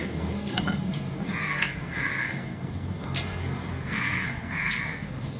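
A crow cawing, two harsh caws at a time, the pairs coming about every two and a half seconds. Small clicks from eating by hand are heard between the calls.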